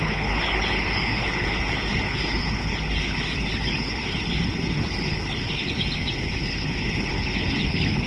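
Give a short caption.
Steady outdoor chorus of insects, an even high trill that runs without a break.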